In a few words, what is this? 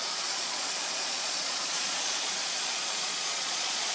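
vacuum cleaner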